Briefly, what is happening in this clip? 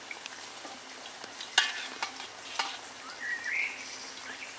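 Rose jam sizzling as it cooks in a pot, a steady hiss, with a few sharp knocks of a utensil against the pot.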